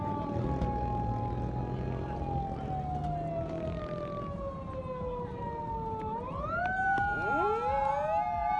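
Police car siren wailing, its pitch sinking slowly for about seven seconds, then swinging back up and holding, over a steady low hum.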